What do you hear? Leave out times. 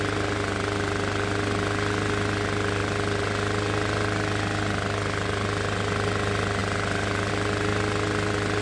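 Walk-behind lawn mower's small single-cylinder engine running steadily at a constant speed. It doesn't sound good, which the owner puts down to valves needing adjustment, or possibly a bent blade or bent shaft.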